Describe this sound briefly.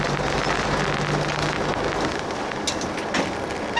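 Limousine coach heard from inside while driving, with engine hum and road noise.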